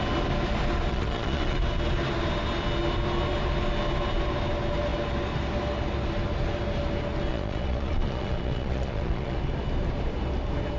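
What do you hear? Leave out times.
Navatek UHAC tracked amphibious craft driving on land: a steady engine drone mixed with the running noise of its big tread cells, with a few steady whining tones on top. It slowly grows fainter as the craft moves past.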